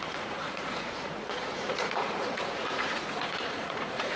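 Ice hockey play: sharp clacks of sticks and puck on the ice, scattered irregularly, over the steady scrape and hiss of skates in a large arena.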